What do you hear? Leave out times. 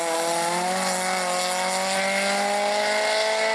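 Rally cars at full effort on a tarmac special stage, one after another. The engines rev hard and climb in pitch, dropping sharply several times at gear changes or lifts for the bends.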